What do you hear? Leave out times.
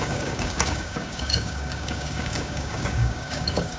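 Wire whisk stirring thick cake batter in a glass bowl: faint, irregular clicks and taps of the wires against the glass.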